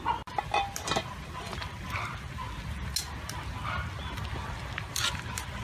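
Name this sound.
cooking utensils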